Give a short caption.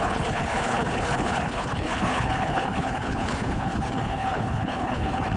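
A vehicle's engine running as it drives along a rough dirt road, heard from on board, with steady road and wind noise.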